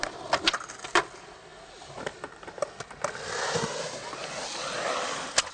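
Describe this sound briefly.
Skateboard wheels rolling, with several sharp clacks of the board.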